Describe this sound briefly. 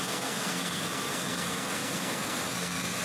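Kubota tractor's diesel engine running steadily under load as it pulls a rotary tiller through a flooded rice paddy. There is a constant engine hum, with higher whines that rise and fall now and then.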